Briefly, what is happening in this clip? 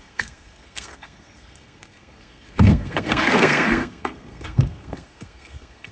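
A boat's companionway hatch being opened: a few light clicks and knocks.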